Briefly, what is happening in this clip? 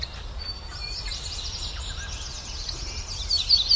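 Birds singing.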